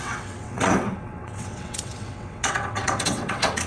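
Metal snap pin clinking against an aluminium raft-frame pipe as it is handled and fitted into a swage joint: one click about a second in, then a run of light metallic clicks and jingles near the end.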